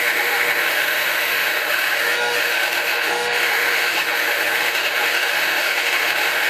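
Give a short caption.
Small bench grinder running steadily with a wire wheel, the steel head of a ball peen hammer held against it to clean it: a steady motor hum under a dense wiry hiss, the pitch wavering now and then as the head is pressed in and moved about.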